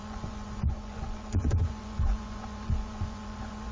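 Computer keyboard and mouse clicks picked up as about half a dozen short, irregular low thuds, over a steady hum.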